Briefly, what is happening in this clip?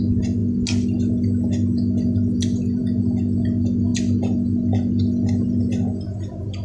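Eating by hand.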